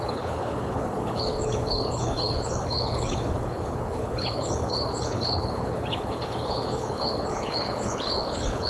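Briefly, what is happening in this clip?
Japanese tit singing.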